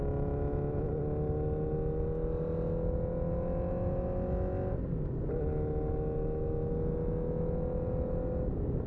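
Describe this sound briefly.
Motorcycle engine pulling through the gears.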